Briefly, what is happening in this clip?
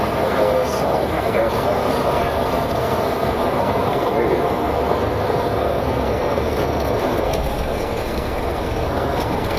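Boeing 727 flight-deck noise during a landing.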